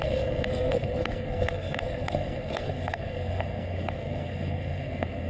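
Footsteps and gear on a dry dirt trail: sharp, irregular clicks and crunches, several close together between about a half and three seconds in, over steady noise from walking and wind on the microphone.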